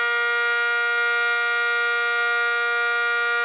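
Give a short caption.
ACA Cyclone dual-tone outdoor warning siren, its top lid missing, sounding a loud, steady two-tone chord at full speed with the pitch holding level throughout.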